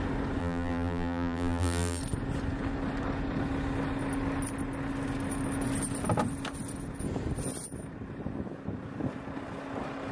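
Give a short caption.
Steel snow chains on a timber truck's wheels clinking and jangling as they are handled and taken off, over the steady hum of the truck's running engine.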